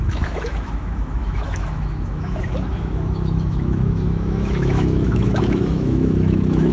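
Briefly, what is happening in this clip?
Floodwater running through a flooded street: a steady watery rush with scattered small splashes and clicks.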